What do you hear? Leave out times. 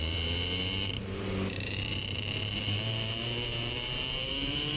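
IAME X30 Super 175 cc two-stroke shifter kart engine at racing speed, heard from on board.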